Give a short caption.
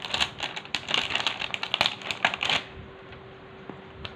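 Clear plastic cover over a toy kitchen set's moulded tray crackling and crinkling as fingers press and pull at it to open it. The crackles come quick and irregular.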